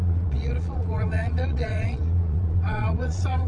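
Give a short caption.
Steady low rumble of a car's engine and tyres on the highway, heard inside the moving car's cabin, with voices over it.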